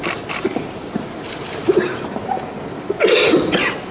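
A person coughs twice in quick succession about three seconds in, over the faint sounds of a crowd in a large hall.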